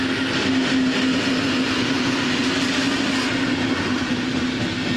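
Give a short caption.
Diesel-hauled museum train's passenger coaches rolling past close by, wheels clattering over the rails under a steady low drone.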